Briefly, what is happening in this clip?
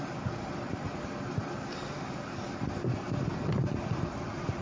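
Steady background hum.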